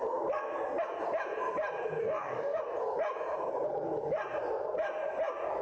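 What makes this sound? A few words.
dog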